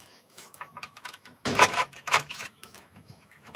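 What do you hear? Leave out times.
Metal clicks and clanks from taking off a Honda Shine's front wheel: a spanner on the axle nut and the steel axle and hub parts knocking as they are worked loose.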